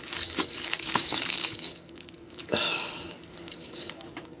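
Close crinkling and rustling with a few light clicks, in a spell of about two seconds at the start and a shorter one a little before the three-second mark, over a faint steady hum.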